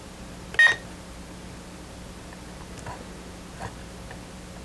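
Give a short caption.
Key beeps from the VR-6600PRO dual band mobile radio's control head as its menu buttons are pressed.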